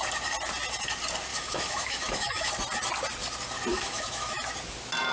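A utensil stirring a thickening flour-and-chicken-broth sauce in a cast iron skillet, scraping softly along the pan bottom to keep it from sticking. A brief louder sound comes near the end.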